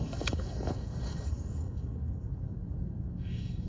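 A steady low rumble, with a few sharp clicks or knocks in the first second and a short burst of hiss near the end.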